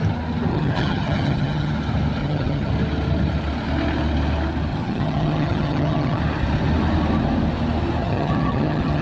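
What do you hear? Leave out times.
Heavy diesel engines of an excavator and a dump truck running at work, a steady low rumble.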